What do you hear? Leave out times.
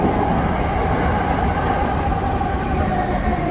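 JR East 209-series 1000-subseries electric commuter train running, heard from inside the car: a steady low rumble of wheels and running noise with a faint whine that wavers in pitch.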